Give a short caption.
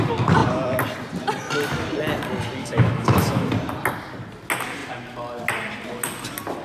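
Table tennis ball clicking off bats and the table in a series of rallies.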